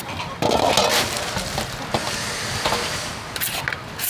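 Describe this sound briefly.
Julienne peeler scraping shreds off a cucumber and a carrot into a metal bowl in quick, short strokes.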